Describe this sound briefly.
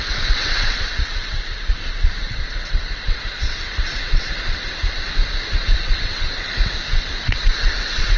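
Small waves breaking and foaming around a camera at the waterline.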